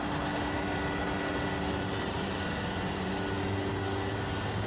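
Becker VTLF 250 dry-running rotary vane vacuum pump running steadily under load, a constant machine noise with a few held tones. It is pulling almost 23 inches of mercury with two vacuum-table zones open.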